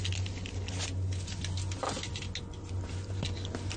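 Keys jingling and clicking at a pickup truck's ignition switch as a gloved hand works the key, with scattered sharp clicks over a low steady hum.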